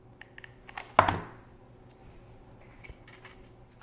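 Handling noise from small parts and a hot glue gun on a wooden board: one sharp knock about a second in, with a few faint clicks around it.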